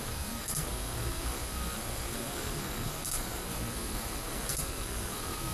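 Three computer mouse clicks, spaced a second or two apart, over a steady low background hum.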